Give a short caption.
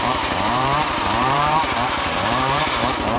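Homemade circular sawmill blade ripping a trembesi log lengthwise.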